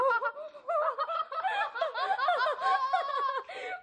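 People laughing hard and continuously in high-pitched, rising and falling peals, with voices overlapping.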